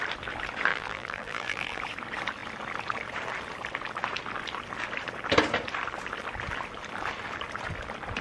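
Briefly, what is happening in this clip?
Beef and onions bubbling and sizzling in their juices in a cast-iron cauldron, with a metal ladle scraping and clinking against the pot as it stirs.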